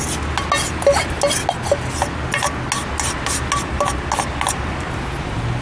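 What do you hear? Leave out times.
Metal spoon clinking and scraping against a metal cooker or dish.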